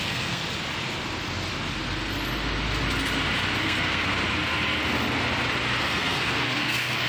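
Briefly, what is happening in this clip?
Background road-traffic noise, a steady rumble and hiss that swells and fades several times as vehicles pass.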